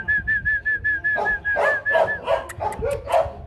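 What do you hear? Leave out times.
Young Rottweiler puppies whimpering and squeaking while they nurse, with short clicky sounds among the cries.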